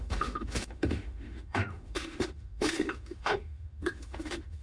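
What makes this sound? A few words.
van door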